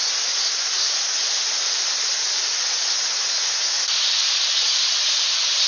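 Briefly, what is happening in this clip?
Chorus of cicadas.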